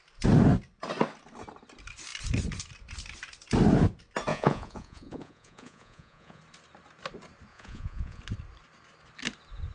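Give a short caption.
Aerosol spray paint cans hissing in bursts.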